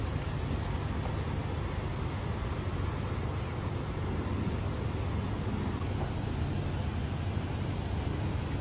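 Steady roar of car-wash machinery with a low hum underneath; the splashing and scrubbing at the wheel do not stand out.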